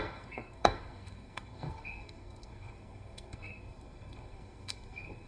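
Two sharp clinks of a utensil against a ceramic bowl, about half a second and half a second in, with a softer knock a second later, while bread is worked in beaten egg. A short high chirp repeats about every second and a half.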